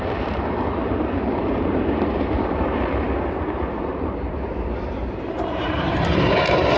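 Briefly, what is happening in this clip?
Fighter jets taking off.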